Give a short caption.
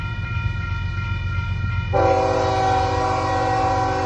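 Union Pacific diesel locomotives approaching with a gravel train.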